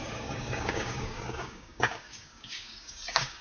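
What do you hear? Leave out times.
Paper being creased with a hand roller.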